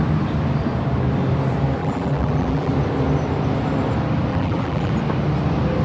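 Engines of several race cars running together as they lap a road course: a steady blend of engine notes with no single car standing out.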